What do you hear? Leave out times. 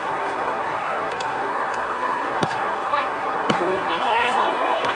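Steady open-air hiss of a football pitch, with players shouting across the field.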